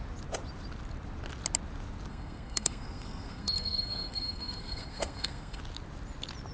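Walking on a city street: a low steady rumble with scattered sharp clicks, and a thin high steady tone lasting about a second and a half, about three and a half seconds in.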